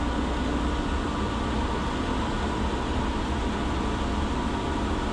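Steady drone of running HVAC machinery: a constant low hum under an even hiss.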